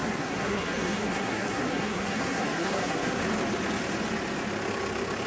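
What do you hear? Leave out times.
Four-wheel-drive vehicle's engine running steadily, heard from inside the cabin while driving on a dirt track.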